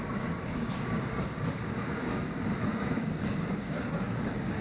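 R46 subway train running along a station platform: a steady rumble of wheels on rail that holds an even level throughout.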